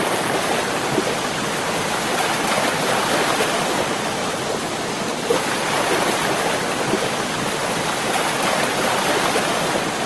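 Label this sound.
bubbles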